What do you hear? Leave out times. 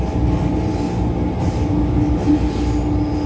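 MTR Tsuen Wan Line M-Train running at speed, heard from inside the passenger car. A steady whine sits over a continuous rumble of wheels on rails.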